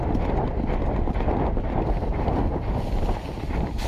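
Wind buffeting the microphone of a rider-mounted action camera on a galloping racehorse, with the horse's hoofbeats under the rush.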